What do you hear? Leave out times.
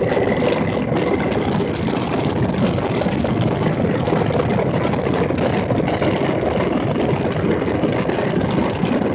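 2017 Triumph Bonneville T100's 900 cc parallel-twin engine running as the motorcycle rides along, with a steady rush of wind noise. The engine note rises and falls a little with the throttle.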